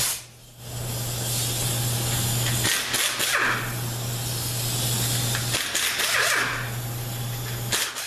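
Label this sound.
air tool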